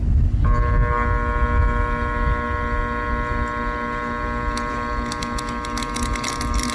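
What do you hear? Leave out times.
Bissell Zing canister vacuum being smashed.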